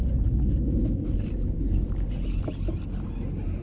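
Low rumble of wind and handling noise on the camera microphone while a hooked fish is reeled in from a kayak, with a few light clicks and taps.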